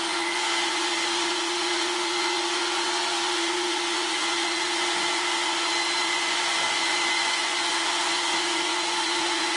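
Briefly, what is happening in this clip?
Wet/dry shop vacuum running steadily, its motor giving an even hum with a constant pitch, as its floor squeegee nozzle sucks up standing sewage floodwater from a hardwood floor.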